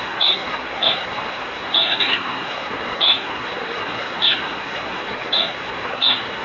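A series of short, high-pitched chirps, about one a second, with a quick run of several together about two seconds in. A faint steady high tone sits underneath.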